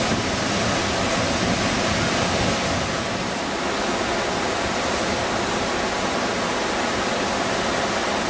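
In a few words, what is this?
waterfall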